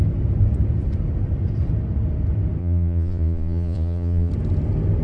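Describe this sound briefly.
VW California camper van driving uphill, heard from inside the cabin.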